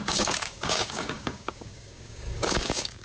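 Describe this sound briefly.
A car tyre rolling slowly over one object after another and crushing it: clusters of sharp crunches, cracks and pops over the low, steady running of the car.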